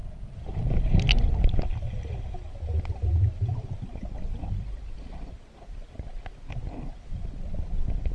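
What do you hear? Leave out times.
Underwater sound heard through an action camera's housing while a diver swims: a muffled low rumble of moving water, with faint scattered ticks.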